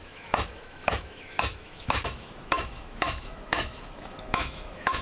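Repeated chopping blows, evenly paced at about two a second.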